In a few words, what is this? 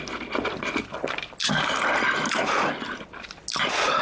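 noodle slurping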